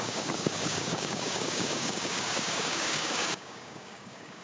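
Wind rushing over the microphone and water splashing along the aluminium hull of a shuttle boat under way. About three and a half seconds in it drops suddenly to a much quieter hush.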